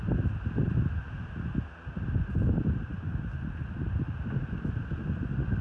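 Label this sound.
wind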